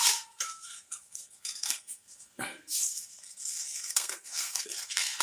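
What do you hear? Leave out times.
Steel scissors cutting a folded sheet of coloured paper in a series of short snips, with paper rustling as the sheet is handled.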